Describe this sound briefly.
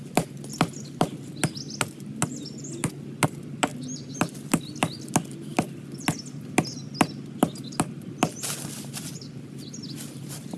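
Hatchet chopping into the trunk of a small standing tree.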